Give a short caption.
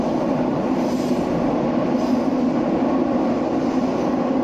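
Moscow Metro train running at speed, heard from inside the passenger car: a steady, loud running noise of wheels and motors with a constant low hum.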